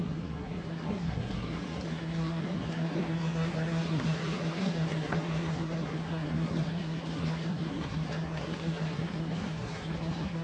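Water splashing and sloshing beside a kayak as several white perch hooked on one multi-hook rig thrash at the surface, over wind and water noise and a steady low hum.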